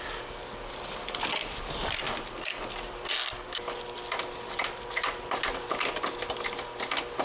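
Hand ratchet on a long socket extension clicking while undoing 12 mm bolts, with metal tool knocks. A few separate clicks come first, then a quicker run of clicks, a few per second, in the second half.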